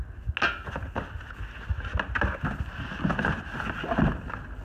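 Unpacking handling noise: irregular knocks, clicks and rustles as the power cord and cardboard packing are handled around a stainless-steel wet/dry vacuum drum, with one sharp knock that rings briefly about half a second in.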